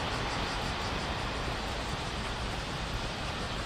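Steady rushing noise of a Shinkansen train passing the platform, easing off slightly.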